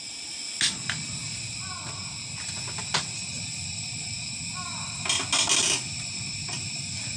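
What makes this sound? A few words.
hiss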